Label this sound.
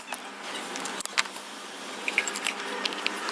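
handling noise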